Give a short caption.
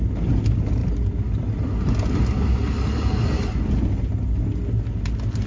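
Car engine running steadily under load with road rumble, heard from inside the cabin as the car drives up a steep, rough hill road.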